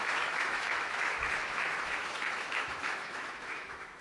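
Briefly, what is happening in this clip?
Audience applauding in a standing ovation.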